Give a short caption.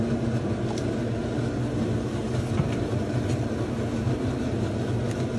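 Water at a rolling boil in a stainless steel pot on a gas stove: steady bubbling with a low rumble, and a few light clicks.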